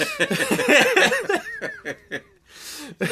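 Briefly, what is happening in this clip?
Laughter.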